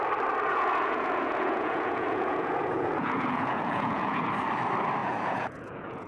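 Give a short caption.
Jet noise from F-16 fighter jets flying past.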